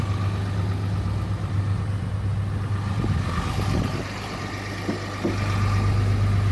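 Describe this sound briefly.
6.7-litre Cummins turbo diesel of a 2009 Dodge Ram 3500 idling with a steady low hum and a thin high whine.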